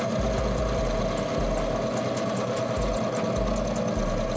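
Small benchtop metal lathe running, its chuck spinning as the cutting tool turns a metal tube fitting: a steady whine over cutting noise, cutting off suddenly at the very end.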